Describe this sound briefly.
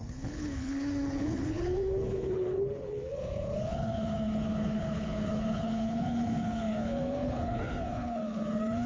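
Racing quadcopter's motors and propellers whining, pitch rising and falling constantly with the throttle, with low wind rumble on the onboard camera's microphone.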